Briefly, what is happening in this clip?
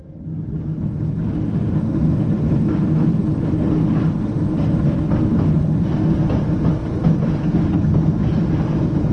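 Steam whistle of a small 0-4-2 tank locomotive.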